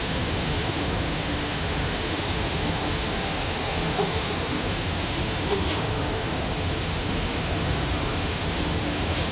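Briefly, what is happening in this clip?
A paint robot's spray gun hissing steadily as it coats a tractor chassis, over a steady low hum.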